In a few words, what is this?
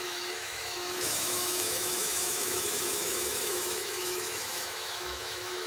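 electric motor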